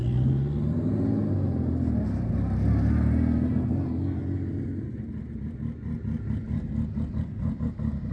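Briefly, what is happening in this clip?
Classic competition car engines pulling away one after another, revving up and down.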